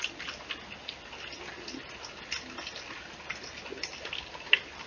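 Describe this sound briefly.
Light rain: scattered, irregular drops and drips ticking over a faint steady hiss.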